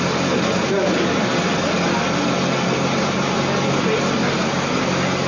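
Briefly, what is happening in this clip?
Chevrolet Corvette ZR1's supercharged 6.2-litre V8 idling with a low, steady hum.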